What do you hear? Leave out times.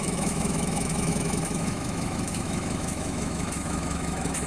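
KAI CC 201 diesel-electric locomotive running as it pulls a passenger train out of the station.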